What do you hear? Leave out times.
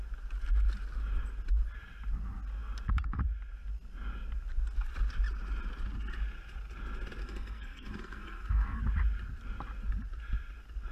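Dirt bike engine running steadily on a trail ride.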